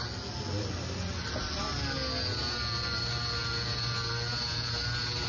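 A steady low engine drone, with faint voices.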